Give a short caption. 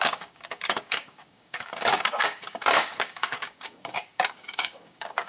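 Hard plastic clicking, tapping and scraping as a battery pack's plug is connected and the pack is pressed into the plastic battery compartment of a toy car.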